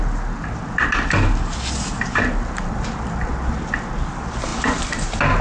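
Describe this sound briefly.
Steel stage 2 camshaft being fed by hand into the cam bearings of a cast-iron LQ4 V8 block, its lobes and journals knocking and clinking against the bearings in irregular strikes.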